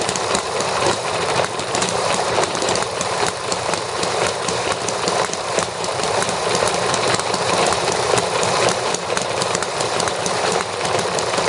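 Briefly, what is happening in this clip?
Two miniature gasoline model engines, one vertical and one horizontal, running together at a steady fast idle: a rapid, even patter of firing strokes and clattering valve gear.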